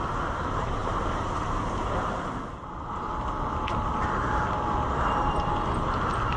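Steady wind noise on the microphone and tyre rumble of a bicycle being ridden over asphalt, dipping briefly about three seconds in, with a short click just before four seconds.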